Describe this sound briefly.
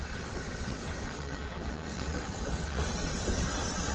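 GWR 5101-class 'Large Prairie' 2-6-2 tank engine running slowly into a station with its coaches. Steam hisses from the cylinder drain cocks and the wheels clatter over the rail joints, the sound growing louder as it draws near.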